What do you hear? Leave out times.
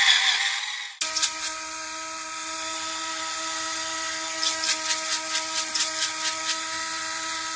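Small electric motor of a battery-powered gravity pepper grinder running its ceramic burr, grinding coffee beans. It starts rough and loud with a wavering pitch.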